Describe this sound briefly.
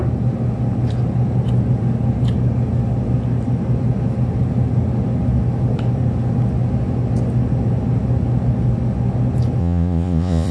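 Steady low mechanical hum at an even level.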